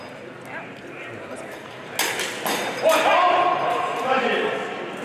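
Steel rapier blades clashing, two sharp strikes about half a second apart, followed by a loud drawn-out shout as the exchange stops.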